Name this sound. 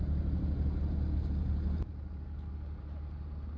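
hum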